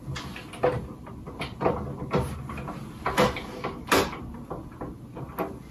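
A stack of book pages being shifted and squared up by hand on the bed of a guillotine paper cutter: about a dozen irregular light knocks and taps, the loudest two a little past the middle.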